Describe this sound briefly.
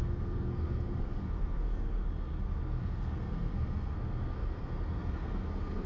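Nissan X-Trail Hybrid driving, heard from inside the cabin: a steady low rumble of tyre and road noise with a few faint ticks.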